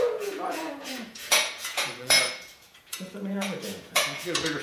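Two sharp metal clinks with a short ring, about a second and a half and two and a half seconds in, from tools and mounting hardware knocking together. The hardware is being fitted on a touring motorcycle's exhaust muffler and bracket.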